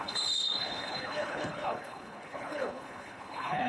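A referee's whistle gives one short blast about half a second in, with players shouting on the pitch before and after it.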